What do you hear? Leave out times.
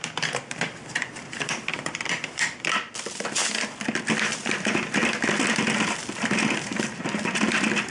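Clear plastic dust bin of a Dyson DC65 upright vacuum being emptied by hand.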